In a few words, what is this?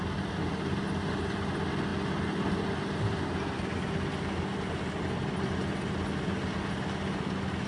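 rock crusher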